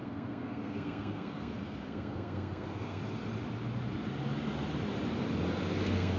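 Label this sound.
traffic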